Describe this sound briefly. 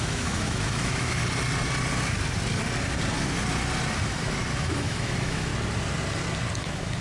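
Small motor scooter engines running and idling close by, with a steady low drone throughout.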